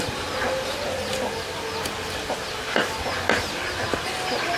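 Cleaver chopping herbs on a round wooden chopping block: two sharp knocks about half a second apart, around three seconds in, over faint chirping in the background.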